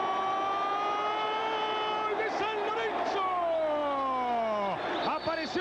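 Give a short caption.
Football commentator's drawn-out goal cry, 'Goooool', held on one high pitch in two long breaths that each fall away.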